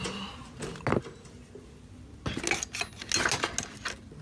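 Small hand tools clicking and rattling against a hard work surface as they are handled: one sharp click about a second in, then a quick run of clicks and rattles.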